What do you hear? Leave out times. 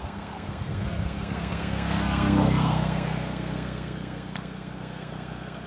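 A motor vehicle drives past.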